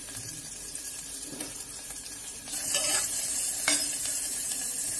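Sliced onions and green chillies sizzling in hot oil in an aluminium pressure-cooker pot. The sizzle grows louder about two and a half seconds in as a metal ladle stirs them, with a couple of knocks of the ladle against the pot.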